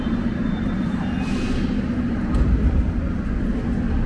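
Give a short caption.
Moscow Metro train running through a tunnel, heard inside the carriage.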